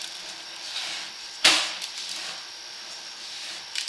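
Sewer inspection camera's push cable being fed down the line: a steady hiss with one sharp knock about one and a half seconds in.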